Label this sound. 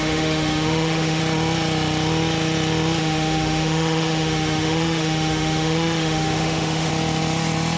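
hedge trimmer engine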